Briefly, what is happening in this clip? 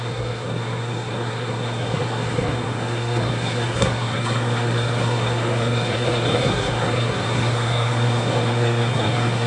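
Steady low machine hum of commercial kitchen equipment, with faint steady tones above it.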